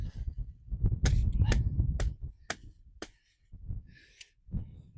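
Metal tent peg being knocked into soft, grassy ground: five sharp knocks about half a second apart. Wind buffets the microphone with a low rumble under the first strikes.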